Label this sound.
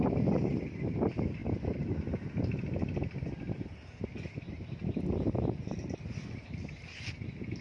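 wind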